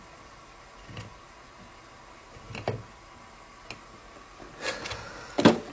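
A kitchen knife handled at a wooden knife block: a few sparse light clicks, then a quick flurry of louder knocks and clacks about four and a half to five and a half seconds in.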